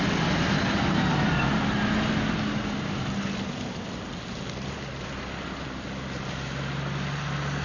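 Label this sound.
tractor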